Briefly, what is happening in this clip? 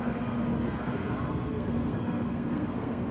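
N700 series Shinkansen train standing at the platform, its onboard equipment giving a steady hum with a low, steady tone that drops out now and then.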